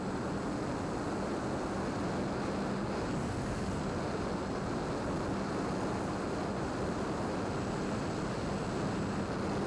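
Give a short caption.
Onboard sound of a Dynam Tiger Moth electric RC biplane in flight: a steady rush of wind over the camera, with the faint hum of its electric motor underneath.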